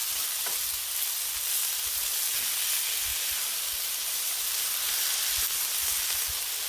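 Slugburger patties of ground beef and breadcrumbs sizzling steadily on a hot Blackstone flat-top griddle.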